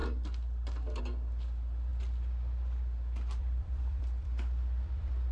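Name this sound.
rumble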